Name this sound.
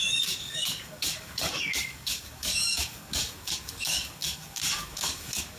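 paper towel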